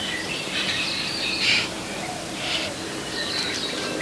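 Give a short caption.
Mallard ducklings peeping faintly.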